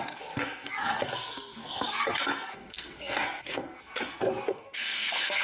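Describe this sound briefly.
Chef's knife chopping apple and onion on a wooden cutting board: an irregular string of sharp chops and taps.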